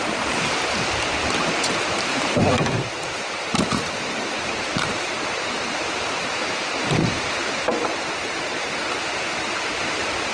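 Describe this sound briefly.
A steady hiss of wind and river water.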